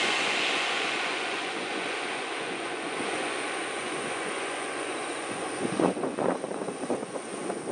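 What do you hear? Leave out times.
Rushing roar of a Shinkansen high-speed train running out of sight.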